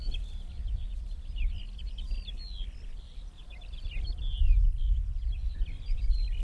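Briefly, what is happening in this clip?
Many small birds singing and chirping at once, a dense chorus of overlapping trills and tweets.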